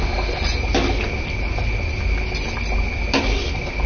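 Quail gravy boiling in an aluminium kadai, cooked through: soft bubbling over a steady low rumble, with a few light clicks.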